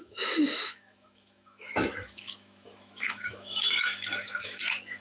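Close mealtime sounds of eating by hand at a table: a short wet sip from a glass of water just after the start, a sharp knock about two seconds in, then a run of small wet clicks and crackles from fingers mixing rice and curry and from chewing.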